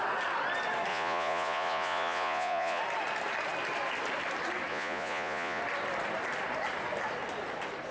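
Crowd applauding and cheering after a touch is scored in a foil fencing bout. It starts suddenly and tails off near the end.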